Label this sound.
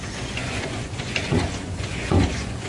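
car jack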